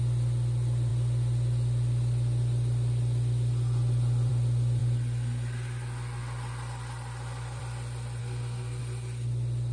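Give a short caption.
Wilmont LB1000 2x72 belt grinder running with a steady motor hum while a steel knife blade is ground against the abrasive belt. The grinding hiss swells and fades over several passes, and throws sparks.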